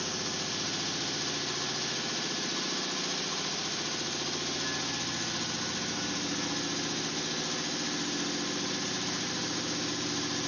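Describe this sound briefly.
Large twin-pump reciprocating air compressor running steadily: two finned multi-cylinder piston pumps belt-driven by a central electric motor, mounted on a horizontal receiver tank, with a continuous loud mechanical hum and clatter.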